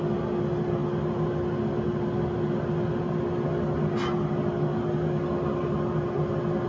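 Electric motor of shop machinery running steadily with a constant mains hum, and one short sharp click about four seconds in.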